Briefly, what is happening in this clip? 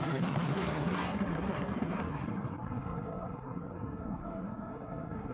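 Military jet flying over the air show.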